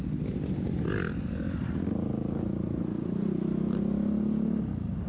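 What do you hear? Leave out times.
Supermoto motorcycle engine under way, its pitch climbing and falling again and again as the throttle is opened and closed through the gears.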